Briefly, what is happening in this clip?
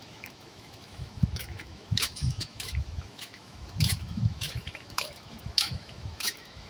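Footsteps on stone paving.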